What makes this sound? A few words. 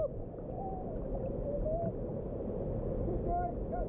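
waterfall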